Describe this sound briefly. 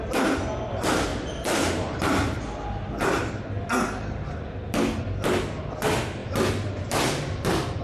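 Gloved punches smacking into focus mitts in combinations.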